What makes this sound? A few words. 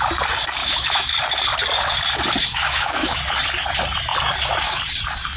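wading footsteps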